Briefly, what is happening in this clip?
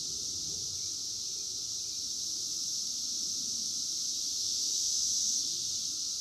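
Chorus of Brood X 17-year periodical cicadas (Magicicada).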